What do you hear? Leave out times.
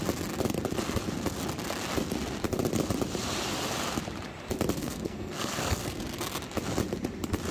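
Mascletà fireworks going off without a break: rapid strings of firecracker bangs and aerial shells bursting overhead.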